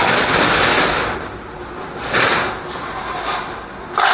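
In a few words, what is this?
wire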